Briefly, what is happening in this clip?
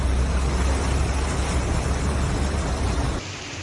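A car moving through a flooded street: rushing, splashing floodwater over a heavy low rumble.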